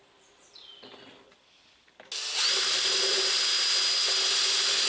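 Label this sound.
drill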